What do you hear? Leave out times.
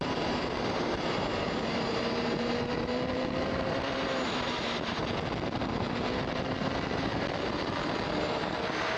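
Onboard sound from a 2006 Honda CBR1000RR Fireblade at speed on a racetrack: heavy wind rush on the microphone, with the inline-four engine note underneath rising and falling in pitch several times.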